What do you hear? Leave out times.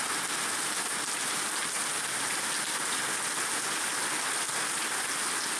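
Rain falling steadily on the street and paving, a dense even hiss with the faint patter of individual drops.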